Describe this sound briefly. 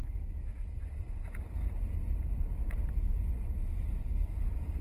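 Wind buffeting the microphone of a camera mounted on a flying kite: a steady low rumble.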